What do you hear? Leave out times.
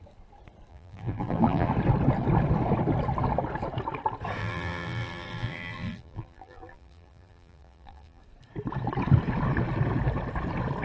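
A scuba diver breathing through a regulator underwater. Each breath starts with a short hiss as he inhales and ends with a long rush of bubbles as he exhales.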